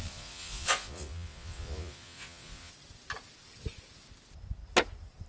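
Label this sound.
knocks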